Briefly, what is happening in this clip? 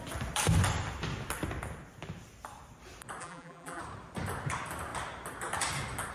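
Table tennis rally: a celluloid ball clicking off rubber paddles and the table in quick irregular strokes.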